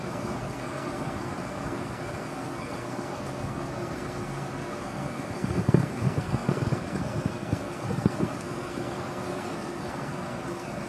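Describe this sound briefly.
A steady low mechanical hum, like a running motor.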